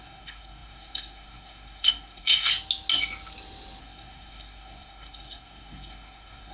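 Fork clinking and scraping against a ceramic dinner plate: a few faint taps, then a quick run of sharp ringing clinks about one and a half to three seconds in.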